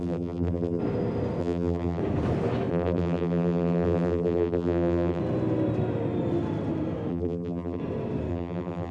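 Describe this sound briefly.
Heard from inside the cabin of a 2006 New Flyer D40LFR bus: the Cummins ISM diesel engine and Voith automatic transmission running with a whine that falls in pitch as the bus slows.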